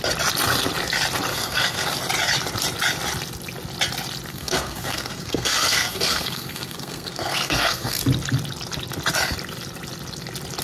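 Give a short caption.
Slotted stainless-steel spoon stirring a boiling tender-coconut halwa mixture in a steel pot: irregular scrapes of metal against the pot over a steady bubbling sizzle.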